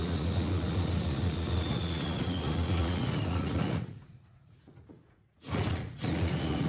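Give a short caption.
Cordless drill boring through the car's floor decking.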